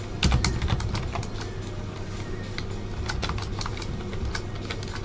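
Typing on a computer keyboard: a run of irregular keystroke clicks as numbers are entered one per line.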